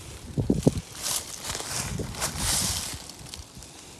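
Dry leaf litter rustling and crunching under footsteps and movement, with a couple of brief thumps just under a second in.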